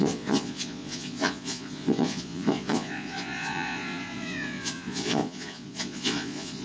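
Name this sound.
rooster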